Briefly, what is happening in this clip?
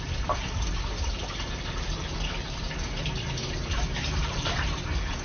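Steady rushing background noise, with a few light clicks and scrapes of a knife peeling a papaya over a bowl.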